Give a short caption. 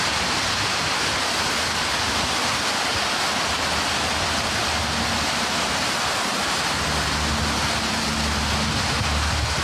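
Steady hiss of rain and car tyres on a wet road.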